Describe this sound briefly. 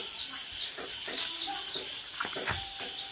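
Leafy greens being picked by hand: a string of small irregular snaps and rustles as stems are broken off. A steady high-pitched hum runs behind it.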